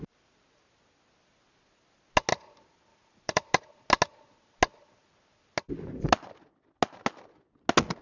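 Several shotguns firing a rapid volley of about fifteen shots, starting about two seconds in, some shots overlapping within a fraction of a second of each other.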